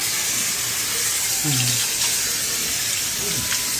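Hand-held sink sprayer running steadily, water spraying onto a small dog and splashing into the sink as she is rinsed.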